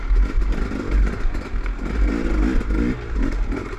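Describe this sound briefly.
2013 KTM 300 X-CW's single-cylinder two-stroke engine revving up and down through the gears on a rough trail, with the bike clattering over bumps and wind buffeting the microphone.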